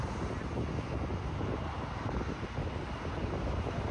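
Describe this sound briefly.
Jet airliner engines at an airport.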